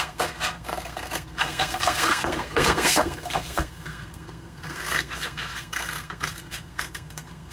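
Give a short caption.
Scissors snipping through stencil transfer sheets in a run of short, irregular cuts.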